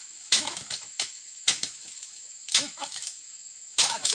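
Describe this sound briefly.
Oil palm frond bases being chopped with a long-handled pruning chisel (dodos).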